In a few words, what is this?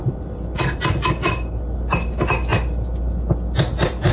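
spoon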